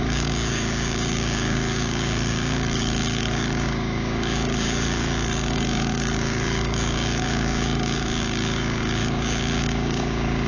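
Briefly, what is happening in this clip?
Small outboard motor running steadily at an even speed.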